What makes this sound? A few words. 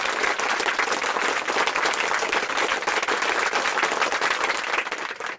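applause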